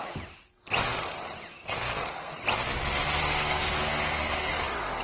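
Dexter 1100-watt hammer drill boring into a wall. It runs in a few short bursts to start the hole, then runs steadily for about three seconds and stops near the end.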